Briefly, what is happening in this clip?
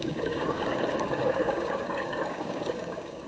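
Scuba diver breathing through a regulator underwater.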